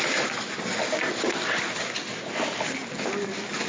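Scattered rustles and light handling clicks as MAST anti-shock trousers are wrapped around a patient's left leg.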